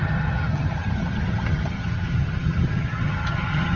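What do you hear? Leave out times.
Small brushless drone motors driving a cardboard electric boat, giving a faint steady whine over wind rumbling on the microphone.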